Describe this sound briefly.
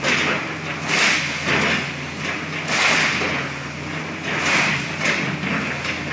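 Hydraulic excavator with a demolition clamp bucket working a pile of mixed trash: the engine runs steadily under repeated, irregular crunches and crashes of debris being grabbed and dropped, inside a large steel building.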